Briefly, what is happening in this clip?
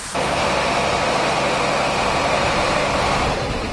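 Engine running steadily under a rushing hiss, at a brush fire being hosed down by firefighters.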